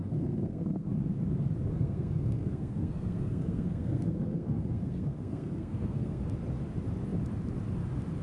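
Low, steady rumble of a Delta IV rocket in powered flight, its first-stage engine and strap-on solid motors heard from a distance.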